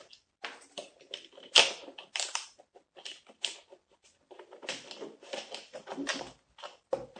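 Tin snips chewing into a stiff plastic clamshell package, a run of irregular snips and crackles, the loudest about one and a half seconds in. The snips make poor headway through the plastic.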